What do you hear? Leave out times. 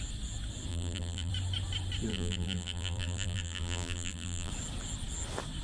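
Nighttime chorus of insects and frogs: a steady high-pitched whine under rapid pulsed chirping.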